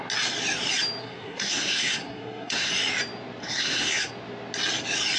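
Hand-held 300/1000-grit sharpener rasping along the edge of a tomahawk head: five even strokes about a second apart.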